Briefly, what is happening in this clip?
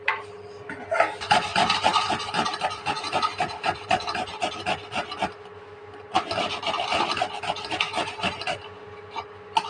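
Tomato being grated on a flat stainless-steel hand grater.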